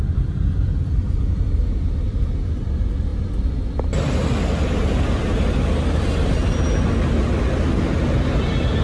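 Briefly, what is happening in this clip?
Low, steady rumble of a moving car heard from inside the cabin.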